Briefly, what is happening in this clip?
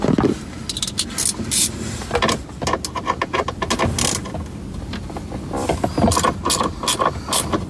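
Hand ratchet with a T25 Torx bit clicking in short back-and-forth strokes as it backs out a dash-panel screw.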